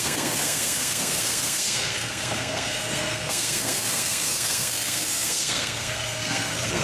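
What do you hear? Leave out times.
Goat milking parlour machinery running.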